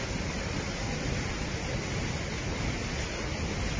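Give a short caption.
Muddy floodwater rushing in a wide torrent: a steady, even rush of water noise.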